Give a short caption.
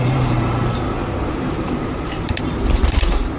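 Caged canaries hopping and fluttering.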